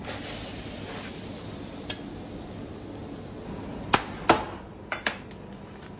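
A large kitchen knife knocking against a wooden cutting board, about five sharp knocks, the loudest two a little past three and a half seconds in, over a steady background hum.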